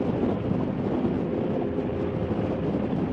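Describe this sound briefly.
Harley-Davidson V-twin motorcycle engine running at a steady cruising speed, with wind rushing over the microphone.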